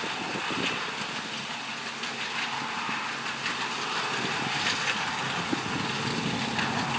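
New Holland CX8040 combine harvester running steadily as it cuts wheat, a constant mechanical hum and rush of the engine and threshing gear.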